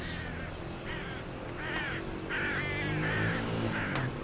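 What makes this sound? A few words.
crow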